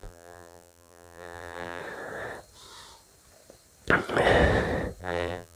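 Mostly near silence, with faint breath sounds close to the microphone: a soft breath about one and a half seconds in and a longer, louder exhale starting a little after three and a half seconds in.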